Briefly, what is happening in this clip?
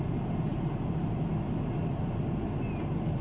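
Airliner cabin noise in flight: the steady low rumble of the jet engines and rushing air, heard from a window seat beside the engine.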